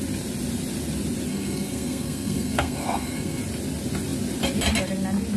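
Pindang fish frying in hot oil, with a steady sizzle. A few short knife clicks on the cutting board come about two and a half and four and a half seconds in, as chopped garlic and shallots are scooped off the board with a cleaver.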